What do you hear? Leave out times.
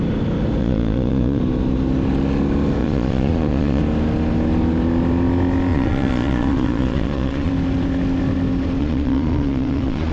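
BMW R1250GS boxer-twin engine through an SC-Project SC1-R GT exhaust, under way.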